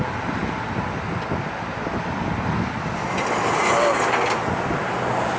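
Twin jet engines of a Boeing 767-300 on final approach, a distant low rumbling roar that grows gradually louder, mixed with wind on the microphone.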